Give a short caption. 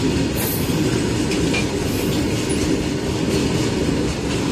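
Freight wagons of a long goods train rolling steadily past at close range. There is a continuous rumble of steel wheels on rail with a steady low hum, and scattered sharp clicks and clanks as the wheels run over the rail joints.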